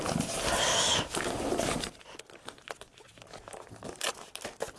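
Thin plastic packaging bag crinkling and rustling as it is pulled off a handheld drone controller: a denser rustle for about the first two seconds, then quieter, scattered sharp crackles.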